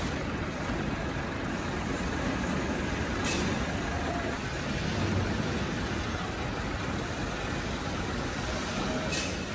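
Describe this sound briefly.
Steady factory machinery noise, broken by three short, sharp hisses.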